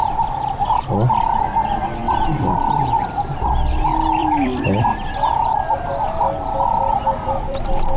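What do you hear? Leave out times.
Wild animal chorus: a steady, fast-pulsing call, with birds chirping and a low rising-and-falling cooing call heard a few times.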